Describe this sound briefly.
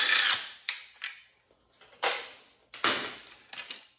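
Cordless power tool spinning bolts out of the inner timing belt cover of a Subaru WRX engine: several short bursts.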